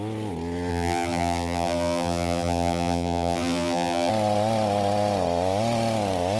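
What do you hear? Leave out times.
ZimAni 450 petrol chainsaw running at full throttle, cutting into the trunk of a standing tree near its base. The engine note rises and falls continuously as the chain bites into the wood.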